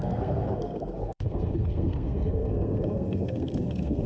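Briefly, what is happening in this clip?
Muffled underwater rumble and gurgling water noise picked up by an underwater camera, with faint crackling clicks.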